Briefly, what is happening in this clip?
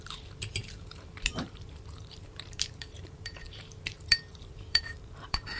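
Close-miked eating sounds: chewing dim sum, with many sharp clicks of chopsticks against a porcelain bowl and plate.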